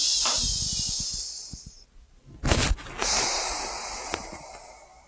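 A woman breathing through one nostril at a time while the other is held shut: a steady breath of about two seconds, a short louder burst about two and a half seconds in, then a second long breath that fades away.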